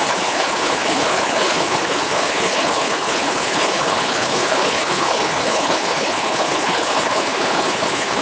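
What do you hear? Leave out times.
Steady rushing water, like a stream or small waterfall, an even hiss with no rhythm.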